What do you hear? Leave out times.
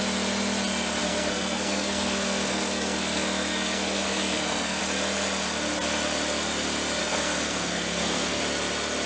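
Wood-Mizer LT15 bandsaw mill running with its new 4-degree band blade: first a steady engine note.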